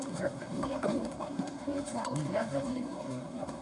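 Ostrich chicks giving soft, low cooing calls, with a sharp knock about a second in.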